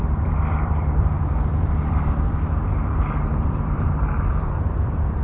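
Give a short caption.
Steady low engine rumble with a droning hum, unchanging throughout.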